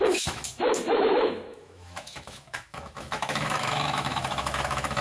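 Hasbro Beyblade Burst tops launched into a plastic stadium: a few loud sharp sounds in the first second and a half as Revive Phoenix is launched. From about three seconds in, a steady whirring, rattling clatter as it and Archer Hercules spin and grind together in the stadium.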